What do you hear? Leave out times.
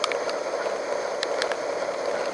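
Steady running noise inside a locomotive cab in the rain.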